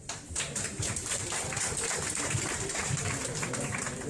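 Audience applauding, beginning about a quarter of a second in: a dense, irregular patter of many hands clapping.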